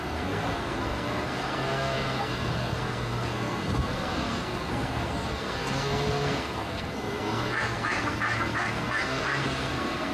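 A duck quacking about six times in quick succession about seven seconds in, over a faint low hum.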